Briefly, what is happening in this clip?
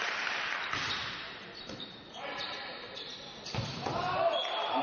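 Indoor volleyball rally: sharp hits of the ball being played, with voices shouting in a large sports hall.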